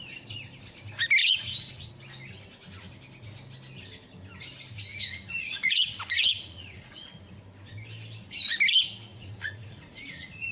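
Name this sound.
starling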